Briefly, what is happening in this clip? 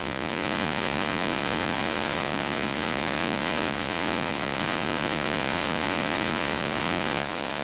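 A mountain river rushing over rocks and small falls.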